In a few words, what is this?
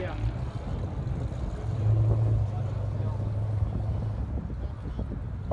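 car engine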